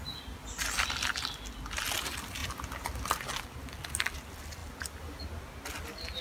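Footsteps crunching on loose gravel: a few irregular steps, the loudest about a half to two seconds in, with sharper single crunches later.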